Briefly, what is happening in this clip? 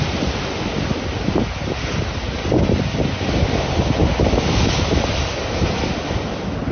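Ocean surf breaking.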